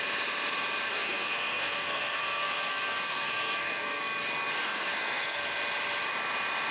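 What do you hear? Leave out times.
Heat gun running steadily, its fan blowing air with a rush and a steady motor whine over it. The level dips slightly now and then as the nozzle is moved about.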